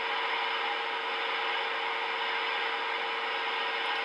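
Steady receiver hiss from an RCI 2970 N4 10-meter radio's speaker, turned up loud, with a faint steady tone running through it. This is the radio's background noise during a sensitivity check, with only a very weak test signal at its input.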